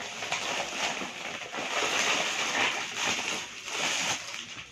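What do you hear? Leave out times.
Rustling and crinkling of packaging being handled by hand: a paper courier mailer opened and a clear plastic bag holding fabric.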